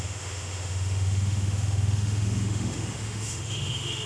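A low engine-like rumble that swells about a second in and eases off toward the end.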